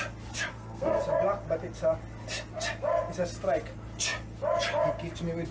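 A dog barking repeatedly in short yaps, about two a second.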